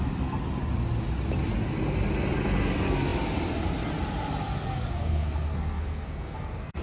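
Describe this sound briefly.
City transit buses running past, with a steady low engine rumble throughout.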